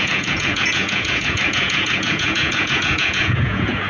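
TV short killer firing repeated pulses through its probes into a shorted gate-clock (CKV1/CKV2) track of an LED TV panel, heard as a rapid, even train of clicks that stops suddenly about three and a half seconds in. It is trying to burn open a heavy short between the tracks that causes a blank display.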